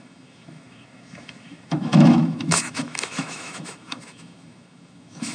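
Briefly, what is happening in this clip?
A sharp click.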